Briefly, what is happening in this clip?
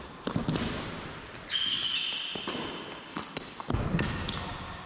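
Tennis rally on an indoor hard court: a serve.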